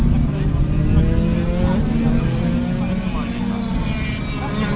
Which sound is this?
Soundscapes > Other
Supermoto Polish Championship - May 2025 - vol.12 - Racing Circuit "Slomczyn"
Recorded on TASCAM - DR-05X; Field recording on the Slomczyn racetrack near Warsaw, PL; Supermoto Championship.
smolczyn, warszawa, race, supermoto, racetrack, motorcycle, moto, motocross, engine, motor